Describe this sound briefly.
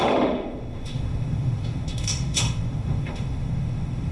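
Five shots from .22 rimfire Walther GSP target pistols, heard from near the target, each a sharp crack with a short echoing tail. One shot comes first.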